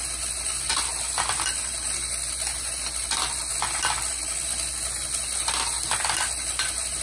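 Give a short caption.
Plastic LEGO balls clicking and clattering as they roll and drop through the Technic tracks, bins and lift of a running, motorized Great Ball Contraption module. The clacks come irregularly, some much louder than others, over a steady hiss.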